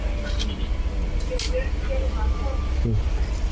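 Light metallic clicks of a spinning reel's small parts being handled as the rotor nut is taken off and set down: about four faint clicks, the loudest about one and a half seconds in.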